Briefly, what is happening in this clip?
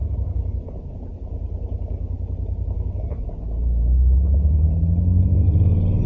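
Honda NC750X parallel-twin engine running steadily under road rumble.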